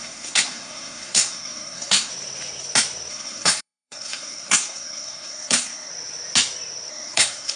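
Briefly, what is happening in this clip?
Wood being chopped with a blade.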